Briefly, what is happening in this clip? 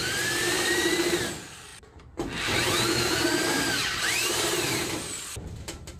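Cordless drill with a step bit boring through galvanized sheet-steel framing. It runs in three long bursts and a short final one, the motor's whine dipping and recovering as the bit bites into the metal.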